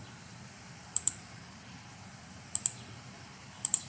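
Computer mouse clicking three times, each a quick pair of clicks, against faint room hiss.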